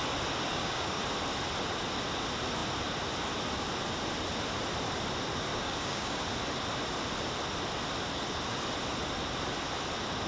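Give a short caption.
JetCat model jet turbine running steadily with a high whine over rushing air, heard close up from on board the Boomerang Elan.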